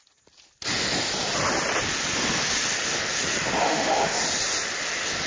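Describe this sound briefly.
Small Kärcher pressure washer's water jet spraying onto an aluminium boat trailer frame, rinsing it down.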